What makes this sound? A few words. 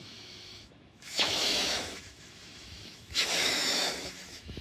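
blowing balloon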